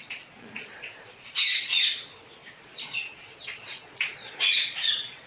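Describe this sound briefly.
Chalk writing on a blackboard: a run of short taps and scratching strokes.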